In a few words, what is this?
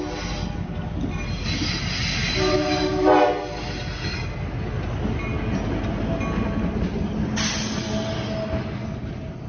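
locomotive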